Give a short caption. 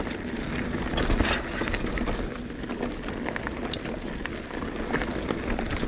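Mountain bike riding along a dirt trail: a steady low rumble of tyres and wind with frequent clicks and rattles from the bike.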